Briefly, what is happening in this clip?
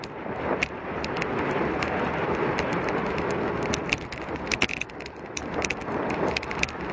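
Wind rushing over the microphone of a camera mounted on a racing bicycle at speed, rising and falling, with frequent sharp clicks and knocks from the bike and mount over the road.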